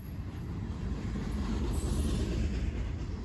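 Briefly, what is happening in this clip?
Loaded coal hopper cars of a freight train rolling past close by: a steady low rumble of steel wheels on rail, broken by a few sharp clanks.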